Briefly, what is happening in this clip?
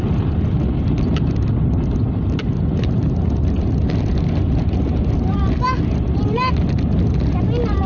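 Car driving along a rough, narrow paved road, heard from inside the cabin: a steady, loud low rumble of engine and tyre noise.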